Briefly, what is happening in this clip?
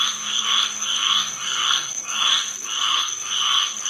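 A night chorus of many frogs calling over and over in a steady, overlapping rhythm, with a steady high-pitched tone running above it.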